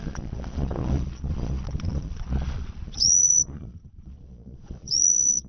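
Two short blasts on a dog training whistle, each a single high, steady note lasting about half a second, about two seconds apart. Before them, footsteps swish through dry grass.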